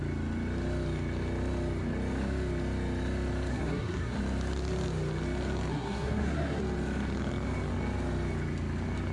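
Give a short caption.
Can-Am ATV engine running as it is ridden off-road, its pitch rising and falling with the throttle.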